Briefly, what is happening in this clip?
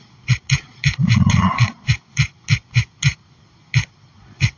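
Fingers tapping out a search on a phone's on-screen keyboard.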